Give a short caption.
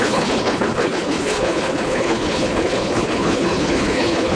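Freight train cars rolling steadily past at close range, steel wheels clacking and ringing on the rails, with a few sharp clanks.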